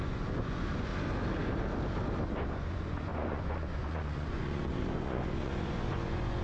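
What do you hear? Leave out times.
Motorcycle engine running under way, its pitch rising and falling with the throttle, over heavy wind noise on the microphone.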